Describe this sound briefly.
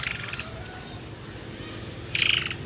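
A caged murai air singing in short, separate phrases: thin high whistles run into quick trains of ticks, with a few loud harsh buzzy notes between them.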